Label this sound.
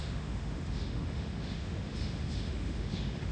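bird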